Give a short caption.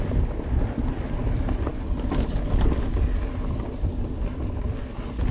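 Mountain bike ridden fast down a rough trail: wind buffets the on-bike microphone while the tyres and bike rattle and clatter over the ground, with a steady low hum throughout.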